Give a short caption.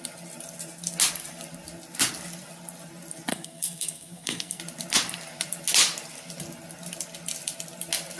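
Wood fire crackling in a stove: irregular sharp pops and snaps, sometimes several close together, over a steady low hum.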